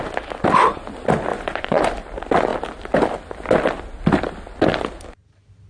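Footsteps walking at a steady pace, nearly two steps a second, cutting off suddenly near the end.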